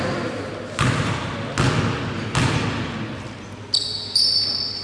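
A basketball being bounced on a hardwood gym floor by a free-throw shooter: four bounces about 0.8 s apart, each ringing in the hall, followed by a couple of short high squeaks near the end.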